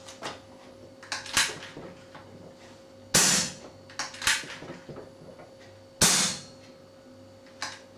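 Two shots from a .177 Webley FX2000 pre-charged air rifle fitted with an aluminium silencer, about three seconds apart, each a sharp crack with a short tail. Lighter clicks come before and after each shot.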